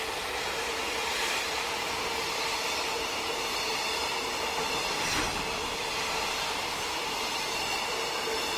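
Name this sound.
freight train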